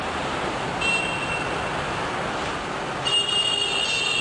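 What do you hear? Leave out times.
Steady traffic rumble.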